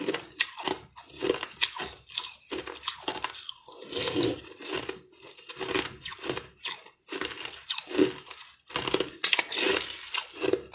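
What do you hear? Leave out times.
Crushed ice being chewed with the mouth close to the microphone: a dense, uneven run of loud crunches with short pauses between mouthfuls.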